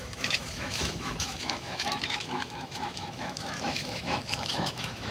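An animal's sounds: a quick, irregular run of short noises, several a second.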